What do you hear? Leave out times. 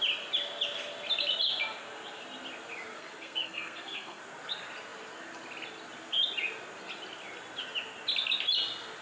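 Bulbuls calling.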